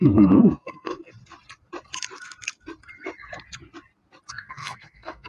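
Close-up wet chewing and mouth clicks from a person eating balut in spicy dressing with fresh lettuce, a rapid run of small clicks, with two crisper crackly stretches. Near the start comes a short hummed 'mm' from the eater, the loudest sound.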